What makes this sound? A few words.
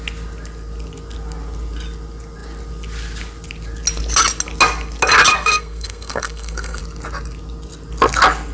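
spoon on plate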